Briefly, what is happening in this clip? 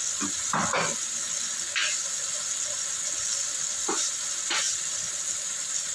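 Chicken feet and eggs simmering in a sauce in a nonstick wok on a gas burner.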